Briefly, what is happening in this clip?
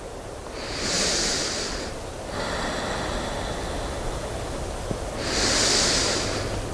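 A woman taking deep breaths through her nose while holding a yoga balance pose.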